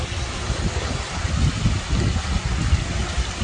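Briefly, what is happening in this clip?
Wind buffeting the microphone in gusts over the steady splashing of a fountain's water jets falling into a pool.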